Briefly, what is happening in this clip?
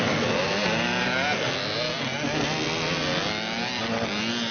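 Several small motocross bikes, youth two-strokes, revving and accelerating, with engine pitches rising and falling over one another.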